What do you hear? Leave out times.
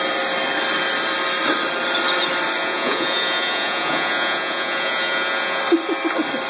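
Roomba robot vacuum running, a steady motor hum and whine from its vacuum and brushes, with a few brief knocks along the way.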